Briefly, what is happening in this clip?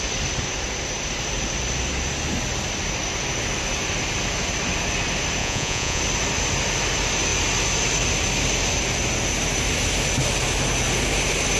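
Komatsu D155A bulldozer's diesel engine running with a steady deep drone.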